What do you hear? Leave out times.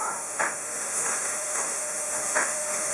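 Scotch fillet steaks sizzling with a steady hiss on a hot flame grill.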